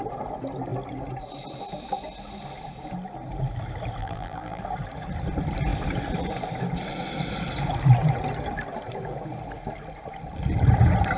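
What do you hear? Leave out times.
Scuba divers breathing through their regulators, heard underwater.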